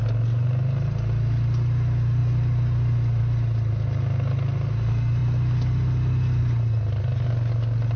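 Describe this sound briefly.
Engine of a Polaris 500 Crew side-by-side running as it drives along a wooded trail, a steady low drone that steps up and down in pitch a few times with the throttle.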